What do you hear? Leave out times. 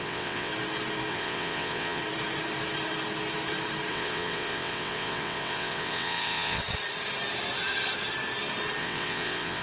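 Electric meat band saw running with a steady motor hum as its blade cuts slowly through beef shank and bone.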